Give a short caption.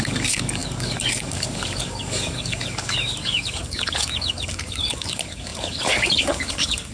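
A dog chewing and crunching bones from a metal basin.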